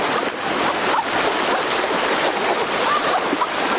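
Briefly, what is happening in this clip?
Shallow stream rushing loudly over rocks, with splashing from a person wading and moving through the current.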